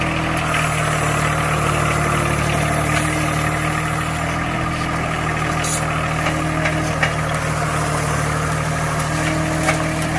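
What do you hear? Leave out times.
John Deere 1023 compact tractor's three-cylinder diesel engine running steadily while its loader grapple pushes at a leaning dead tree, with scattered short knocks here and there.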